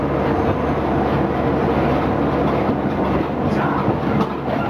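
Botchan Ressha replica steam locomotive's diesel engine running with a steady low drone as the train rolls along the track, its wheels rumbling on the rails with a few faint clicks.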